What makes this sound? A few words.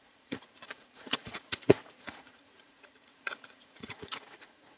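circuit board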